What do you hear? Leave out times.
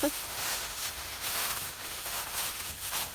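Irregular crunching and rustling.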